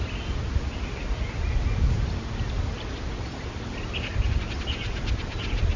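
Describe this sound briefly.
Outdoor ambience of faint, scattered short bird chirps over a low steady rumble.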